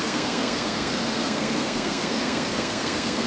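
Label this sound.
rain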